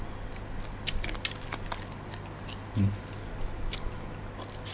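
Close chewing and biting of giant water bugs (maengda), with many sharp, irregular crunches and crackles of their hard shells.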